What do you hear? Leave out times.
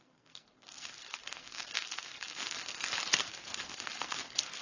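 Plastic packaging crinkling as a towel is unwrapped.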